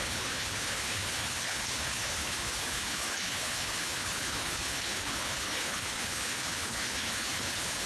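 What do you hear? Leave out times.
Heavy hurricane rain and wind, a steady dense hiss with an unsteady low rumble underneath.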